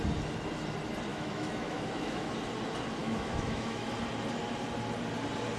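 Electric commuter train departing a station platform, its cars rolling past with a steady running noise and a faint hum.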